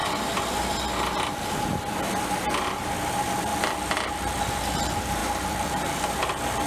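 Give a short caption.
Sportfishing boat's engine running steadily underway, with the wake rushing and a steady whine running through it.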